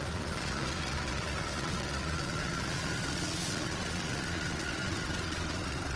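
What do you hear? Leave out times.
CC 204 diesel-electric locomotive hauling a container freight train past at close range: its engine runs steadily while the wheels of the container flatcars rumble over the rails.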